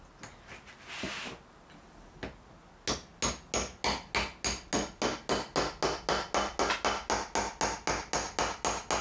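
Steady light hammer taps, about four a second, starting about a third of the way in, driving a double set of small ball bearings home into a Look Keo 2 Max pedal. Before the tapping there are a few faint knocks and a short scrape.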